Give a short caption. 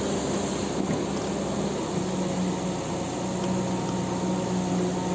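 Loud, steady engine-like drone of heavy machinery.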